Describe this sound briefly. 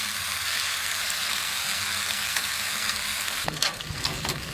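Thick steak searing in a black iron skillet over a wood fire, a steady sizzling hiss.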